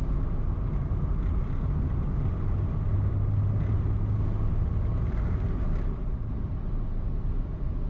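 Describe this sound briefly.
Car driving on an open road heard from inside the cabin: steady engine and tyre rumble with wind and road hiss.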